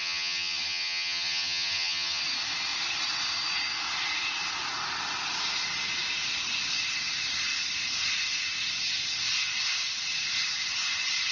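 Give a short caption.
Rolls-Royce Avon turbojets of two taxiing English Electric Lightnings: a steady high-pitched whine with several whistling tones.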